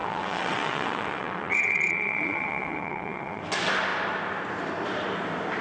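Ice hockey play echoing in an indoor rink, skates and sticks on the ice. About a second in comes a single steady high whistle blast lasting about two seconds, and as it stops a sharp crack of an impact rings out.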